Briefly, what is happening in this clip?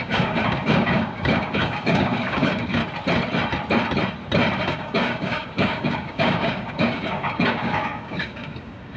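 Kobelco crawler excavator's diesel engine running under load as the machine digs, with dense, irregular clattering and scraping of river stones against the steel bucket.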